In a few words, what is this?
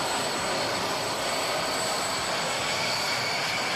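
jet engine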